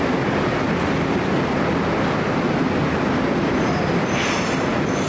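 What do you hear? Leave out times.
Steady low rumble of a car ferry's engines and machinery, heard on the enclosed vehicle deck.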